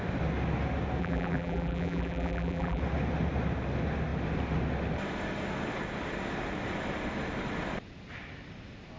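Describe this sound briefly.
Steady running noise of factory machinery with a low hum underneath. It changes abruptly several times, as from one machine to another.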